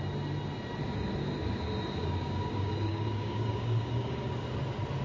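Airport Rail Link electric train standing at the platform: a steady low hum with a thin, steady high whine over it.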